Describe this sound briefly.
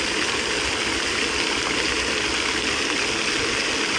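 Steady rushing splash of a pond fountain spraying water into the pond.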